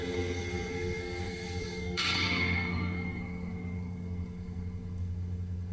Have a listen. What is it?
Sound effects > Other
Bowing metal stairs with cello bow 5
atmospheric, eerie, effect, fx, horror